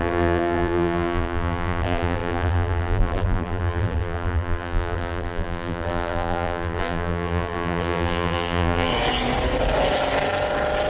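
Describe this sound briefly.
Muscle cars cruising in a group at highway speed: a steady V8 exhaust drone with road and wind noise, heard from inside a moving car.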